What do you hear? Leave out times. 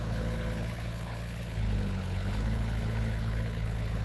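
Heavy diesel engine of earthmoving machinery running steadily, its pitch dipping briefly a few times as it takes load.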